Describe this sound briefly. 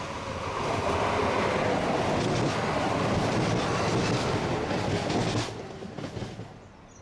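Adelaide suburban diesel railcar approaching and passing close by.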